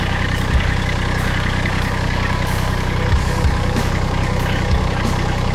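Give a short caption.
Massey Ferguson GC1725M compact tractor's three-cylinder diesel engine idling steadily.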